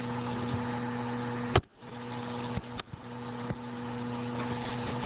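Steady low electrical hum with a faint hiss, picked up by a computer microphone. Two sharp clicks break it, about two and three seconds in, and the sound drops out for a moment after the first.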